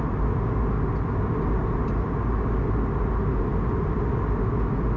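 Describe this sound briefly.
Steady cabin noise inside an Airbus A220-300 in flight: an even, mostly low-pitched rush of airflow and its Pratt & Whitney PW1500G geared turbofan engines.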